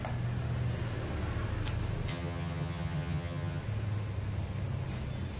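Steady low machine hum, with a few light clicks and rustles of plastic cling film being peeled off.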